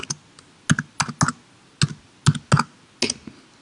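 Fingers tapping and handling the recording device close to its microphone: about nine small, sharp clicks and taps at an irregular pace.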